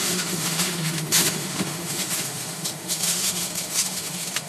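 Takoyaki sizzling and crackling in the cast-iron takoyaki griddle, irregular small pops over a steady low hum.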